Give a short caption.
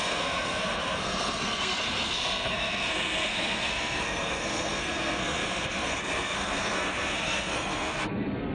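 Panavia Tornado's twin RB199 turbofan engines. First a steady whine with several held tones.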